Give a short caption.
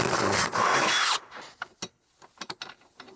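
Ratchet wrench clicking as a bolt is tightened through a plastic tractor canopy roof.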